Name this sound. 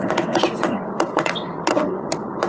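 clicks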